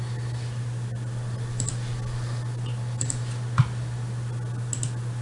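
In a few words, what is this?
computer mouse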